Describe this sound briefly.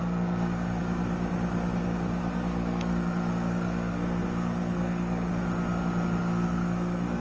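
A large engine running steadily at constant speed: a low, even drone with a faint higher tone that comes and goes.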